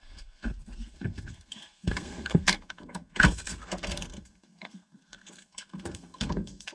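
Clicks and thumps of a truck camper's entry door as its latch is worked by hand and the door is pushed open, with a loud thump about halfway through and knocks from the camera being handled.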